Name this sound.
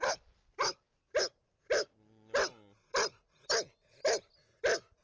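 dog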